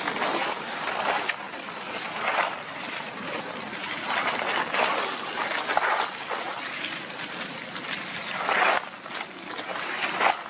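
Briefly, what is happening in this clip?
Dry fallen leaves crunching and rustling underfoot in irregular surges.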